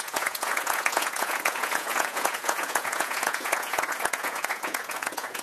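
Audience applauding: many people clapping steadily, then stopping abruptly at the end.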